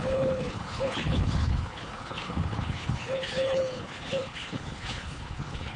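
A dove cooing twice, each call three low notes, short, long, short, about three seconds apart, over a low rumble of wind on the microphone.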